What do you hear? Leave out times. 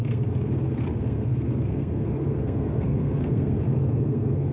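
Steady low drone of the ATR 72-500's Pratt & Whitney PW127 turboprop engines and six-bladed propellers, heard from inside the cabin, as the aircraft lands and rolls out along the runway.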